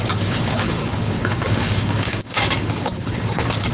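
Light clicks and clatter of a small metal Spider-Man zipper tin being picked up and handled, with a louder rattle about two and a half seconds in that cuts off abruptly.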